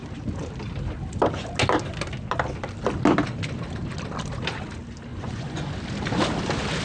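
A handful of sharp knocks and clacks of fishing gear, loudest about three seconds in, as an angler works a hooked fish up to the boat. Under them is the steady low hum of the boat, and a hissing rush swells near the end.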